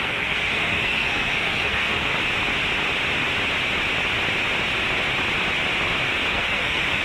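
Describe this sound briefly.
Model aeroplane engine and propeller running steadily in flight, picked up by a camera on the plane: a loud, even drone with a hiss that doesn't change.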